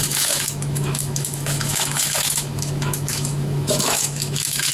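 Small plastic spice packet crinkling and tapping as spice is shaken out of it: a run of faint, irregular clicks and rustles over a steady low hum.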